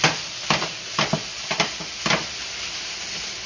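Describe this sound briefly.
Chicken breast frying in butter in a cast-iron skillet: a steady sizzle.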